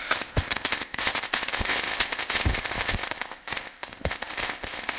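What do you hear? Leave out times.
TNT Fireworks Crypto ground fountain burning with a steady hiss.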